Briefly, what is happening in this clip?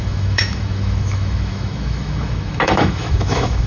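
Steel striker struck against a hand-held flint to throw sparks onto char cloth: a few short, sharp scraping clicks.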